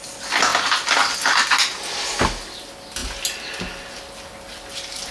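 Handheld spice grinder being twisted over a raw mutton roast: a dry crackling grind lasting about a second and a half, starting about half a second in, followed by a few light knocks and clicks on the kitchen bench. A faint steady hum sits underneath.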